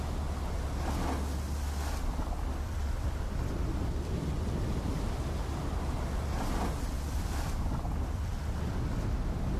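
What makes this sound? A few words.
ocean waves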